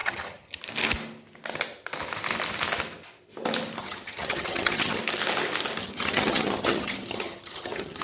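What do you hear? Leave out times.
Plastic snack wrappers crinkling and tearing as chocolate bars are unwrapped by hand.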